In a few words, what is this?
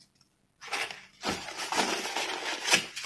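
tissue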